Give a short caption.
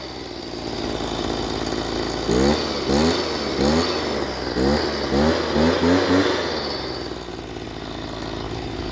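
Echo handheld two-stroke leaf blower running steadily at high throttle.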